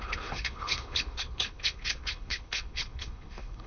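Metal screw-threaded battery cap of a box mod being screwed down by hand: a faint rapid run of small clicks and scrapes from the threads, about five a second.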